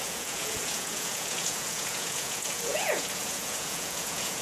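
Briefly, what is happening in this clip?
Heavy rain pouring steadily onto a paved patio and driveway, an even hiss of splashing drops.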